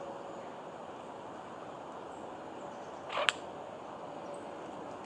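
Steady outdoor background hiss with a few faint, high bird chirps. A little past halfway, one short, sharp sound, a quick rise ending in a click, is the loudest moment.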